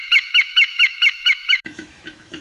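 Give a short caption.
A hawk calls: one short scream.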